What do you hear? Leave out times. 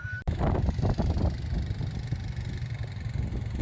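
ATV quad engines running with a dense low rumble.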